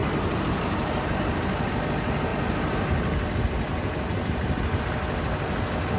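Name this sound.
truck engine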